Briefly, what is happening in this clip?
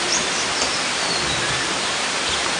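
Forest ambience.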